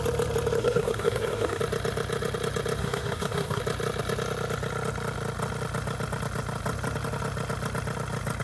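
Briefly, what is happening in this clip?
Johnson 15 HP two-stroke outboard motor idling steadily out of the water on a garden hose, with water spraying from the lower unit.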